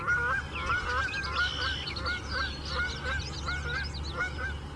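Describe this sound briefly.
Male common yellowthroat singing its quick, high phrases in short bouts.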